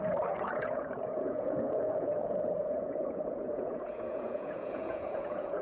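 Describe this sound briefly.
Scuba diver breathing through a regulator underwater.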